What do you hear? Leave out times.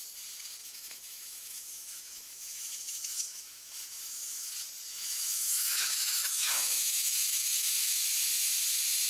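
Air hissing out of a Jeep's 33-inch tire through the open valve stem, its Schrader valve core pulled out to deflate the tire completely.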